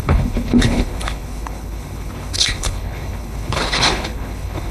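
Masking tape being handled on a cast resin block: a few crisp crinkles and clicks in the first second, a short crackle about two and a half seconds in, and a longer rustle around four seconds in.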